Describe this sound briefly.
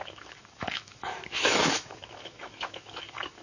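Close-miked eating of saucy instant ramen noodles.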